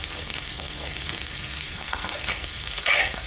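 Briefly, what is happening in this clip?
Chopped onion, garlic and carrot sizzling in a hot wok while a steel spatula scrapes and clicks against the pan.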